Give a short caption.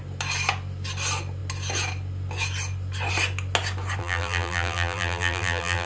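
A metal spoon whisking a thick yogurt and egg-yolk mixture in a small metal bowl: fast, repeated scraping and clinking strokes against the bowl, broken by a few brief pauses. A steady low hum runs underneath.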